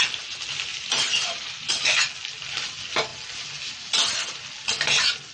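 A spoon stirring and scraping egg fried rice around a frying pan, a stroke about every second, over the sizzle of the rice frying.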